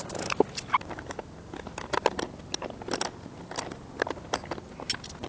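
Irregular small clicks, crackles and scrapes of a braided stainless clutch line and its fitting being handled and fitted at the clutch master cylinder.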